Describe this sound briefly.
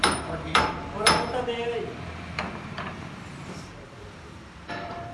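Hammer blows on steel, each with a short metallic ring.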